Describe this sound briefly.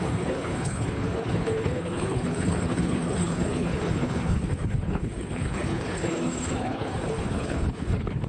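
Steady wind rumble on the microphone of an open chairlift, over a loud outdoor fairground din of distant voices and machinery hum.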